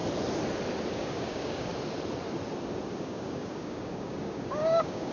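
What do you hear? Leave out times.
Ocean surf breaking and washing up a steep sand beach, a steady rushing wash with some wind on the microphone.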